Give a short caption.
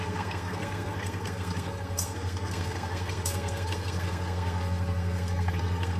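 Sayur lodeh, vegetables in coconut milk, simmering and bubbling in a wok while a spatula stirs it, with occasional light clicks of the spatula against the pan. A steady low hum runs underneath.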